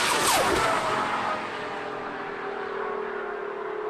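Heavily modified Nissan R35 GT-R's twin-turbo V6 pulling hard on the road in a drive-by, loudest in the first second, then settling into a steady drone.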